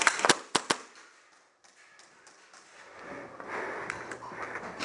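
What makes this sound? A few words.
airsoft pistol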